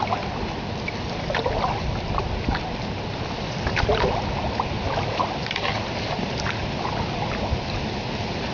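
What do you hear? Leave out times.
Open canoe being paddled on a river: paddle splashes and drips and water lapping at the hull over a steady rush. Small irregular knocks and ticks run through it, with one sharp, louder knock late on.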